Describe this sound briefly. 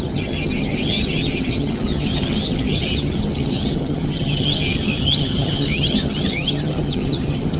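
Small birds chirping, many short quick calls scattered throughout, over a steady outdoor background hiss.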